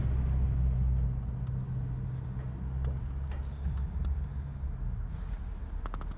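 A motor vehicle's engine running nearby: a steady low hum that slowly fades, with a few light clicks near the end.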